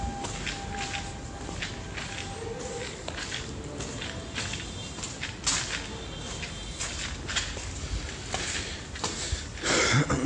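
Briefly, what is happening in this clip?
Footsteps on stone paths and steps, heard as scattered light clicks and scuffs.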